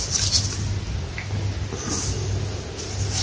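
Craft knife blade cutting through a paper template into thin 1/16-inch balsa sheet: faint, intermittent scratching, with a low steady hum beneath.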